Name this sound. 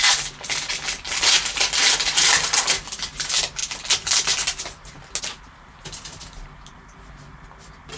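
card pack wrapper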